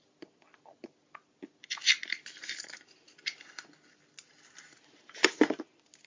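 Hands handling a small cardboard box and a folded paper slip: scattered light clicks, then rustling of paper being unfolded, with one louder knock about five seconds in.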